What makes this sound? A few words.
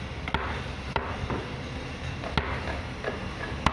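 carving chisel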